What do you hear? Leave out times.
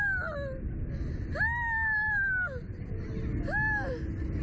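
Two girls moaning, wailing and squealing in fear on a reverse-bungee slingshot ride.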